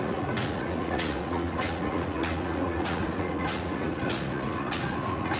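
Paper bag making machine running, a steady mechanical hum with a regular sharp clack about three times every two seconds as it cycles.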